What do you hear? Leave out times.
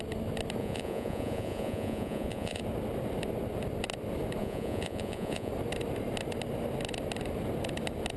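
Sportbike engine running at a steady cruise, heard through heavy wind rush on a bike-mounted camera. A steady engine hum holds under the wind, with scattered brief clicks.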